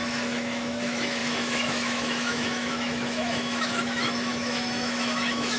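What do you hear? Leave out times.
Build-A-Bear stuffing machine's blower motor running with a steady hum while a plush dinosaur is filled through its stuffing tube.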